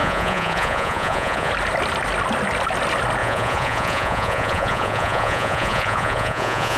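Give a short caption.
Running water: a stream flowing over rocks and water pouring steadily from a pipe outlet, with a faint low steady hum underneath.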